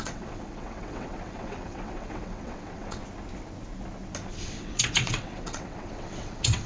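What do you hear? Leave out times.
Typing on a computer keyboard.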